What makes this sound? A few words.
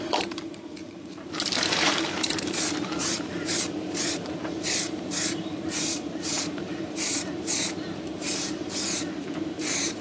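spray can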